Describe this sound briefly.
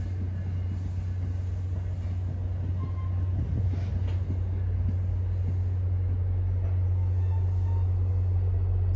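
MBTA push-pull commuter train approaching and passing.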